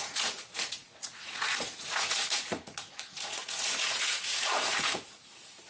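Plastic wrap being torn and peeled off a foam tray of thin-sliced beef: irregular crinkling and crackling that stops about four and a half seconds in.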